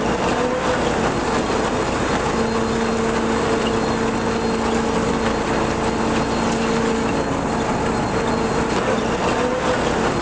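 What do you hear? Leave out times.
Tractor-drawn Grimme potato harvester at work: tractor engine and harvester drives running, with soil and potatoes rattling over the conveyor webs.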